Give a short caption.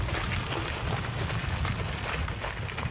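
A train rolling along the track.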